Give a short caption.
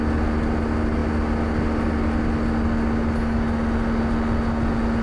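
BMW R1200GS Adventure's boxer-twin engine droning at a steady pitch while cruising at constant speed, under a steady rush of wind and road noise.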